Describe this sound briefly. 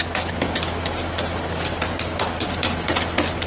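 Two metal spatulas chopping and scraping on the frozen steel plate of a rolled ice cream machine, working a freezing chocolate milk base.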